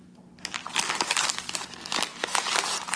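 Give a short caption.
Crinkly wrapper of a yuzu mochi package being untied and opened by hand. The crackling rustle comes in four bursts.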